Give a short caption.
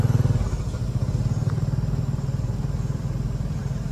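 A motor vehicle passing on the nearby road.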